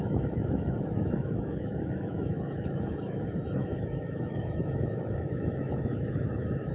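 Steady low rumble of a moving vehicle, with wind buffeting the microphone.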